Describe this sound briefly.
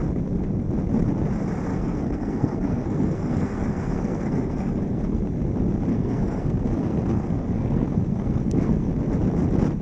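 Steady wind rushing over the microphone of a camera mounted on the roof of a moving car, mixed with the car's tyre and road noise.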